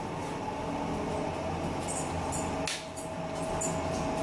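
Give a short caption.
Forks clinking and scraping on plates during a meal.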